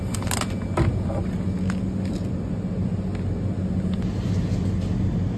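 Steady low hum of supermarket refrigerated display cases, with a few brief crinkles of plastic meat packs being handled in the first second or so.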